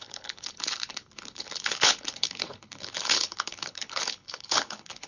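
Foil wrapper of a Panini Chronicles basketball card pack being torn open and crinkled, with several sharp, loud crackles as it is pulled apart.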